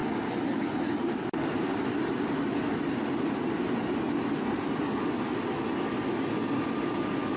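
Tractor-driven rice mill running under load while milling paddy: a steady, dense machine noise of the driving engine and the hulling machinery. The sound cuts out for an instant about a second in, and a faint thin whine joins in past the middle.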